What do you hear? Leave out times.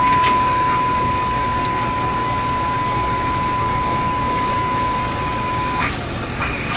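Steady 1 kHz test tone from the signal generator's modulation, heard through the tube radio's speaker over a low hum.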